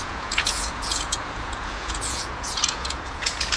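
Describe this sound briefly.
Loop Colors aerosol spray paint can spraying in repeated on-and-off hisses of varying length as lines are painted onto a stone wall.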